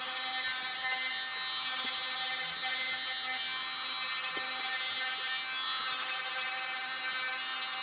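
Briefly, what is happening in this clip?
Electric manicure drill running with a steady high whine as its bit works along the cuticle of a gel nail.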